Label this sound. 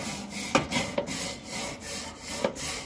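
grill brush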